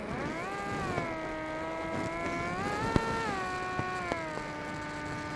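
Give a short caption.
RC flying wing's motor and propeller, picked up by its onboard camera, whining at a pitch that rises and falls as the throttle is opened and cut back again and again, with steady wind rush over the microphone.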